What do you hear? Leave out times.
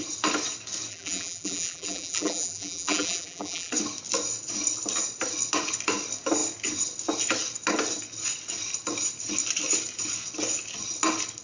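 A utensil stirring and scraping against a steel pan as onion, garlic, ginger and whole spices are sautéed.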